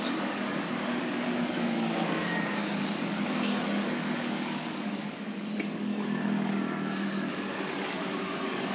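Steady engine noise: a continuous hiss under a low hum that wavers slightly in pitch, with a few faint ticks.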